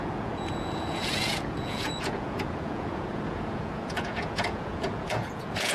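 Cordless DeWalt impact driver running a 10 mm bolt down into a steel fender bracket. A motor whine lasts about a second and a half, with a short rattling burst near a second in. Near the end come a few clicks and two short, louder bursts.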